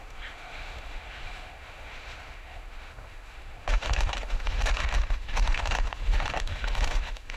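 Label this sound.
horse riding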